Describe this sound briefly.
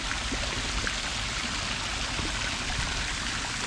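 Fountain jets spraying and splashing into a stone basin.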